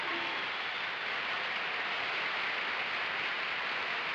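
Studio audience applauding, a dense and steady sound of many hands clapping.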